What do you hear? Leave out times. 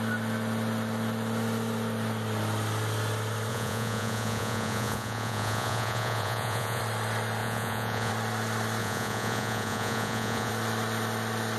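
Dodge pickup truck's engine held at high, steady revs during a long burnout, its rear tyres spinning on the pavement.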